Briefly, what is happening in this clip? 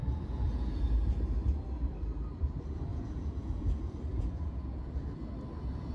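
Light rail tram running past close by: a steady low rumble with faint thin high tones from the wheels and drive, rising and falling a little in pitch.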